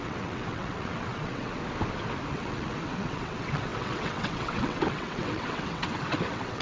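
Steady rush of a fast river's current, with sharp splashes from about three and a half seconds in as a hooked coho salmon thrashes in the shallows at the bank.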